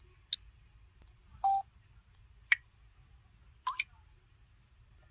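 LG SU910 phone's touch-sound previews played one after another, about a second apart: a sharp click, a short xylophone note, a wood-block knock, and a quick water-drop blip that rises in pitch. A faint stylus tick on the screen comes near the end.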